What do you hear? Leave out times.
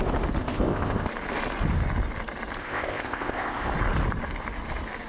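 Wind buffeting the microphone over the rolling crunch and rattle of an Ibis Ripley mountain bike's tyres on loose, rocky dirt trail, with a heavy low rumble.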